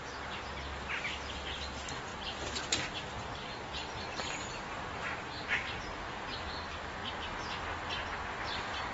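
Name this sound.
bird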